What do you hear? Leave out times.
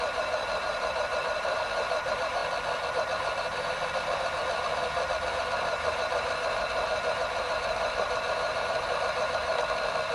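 Electric drive motor and gearbox of a WPL B-1 1/16-scale RC military truck whining steadily as it drives, picked up by the microphone riding on the truck.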